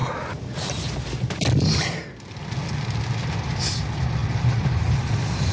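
Strong wind gusting against the microphone, then a car driving along a road with a steady low rumble.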